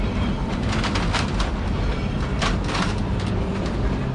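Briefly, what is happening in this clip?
Narrow-gauge passenger train rolling along its track, heard from inside an open-sided wooden coach: a steady low rumble with frequent irregular clatter and rattling of wheels and car.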